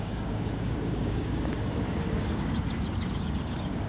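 Outdoor ambience: a low steady rumble with a small bird trilling briefly about two seconds in.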